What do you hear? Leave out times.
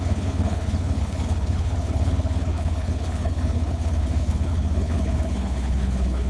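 Front-loading washing machine running its final rinse-and-spin cycle.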